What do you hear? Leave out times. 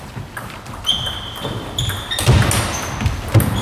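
Table tennis rallies: the ball clicks in quick succession off the rackets and the table, in three bursts of play with short pauses between points. Short high squeaks from shoes on the wooden hall floor are heard among the hits.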